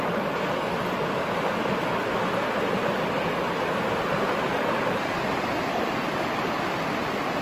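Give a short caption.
Fast mountain stream rushing over rocks in small rapids, a steady, even wash of water noise.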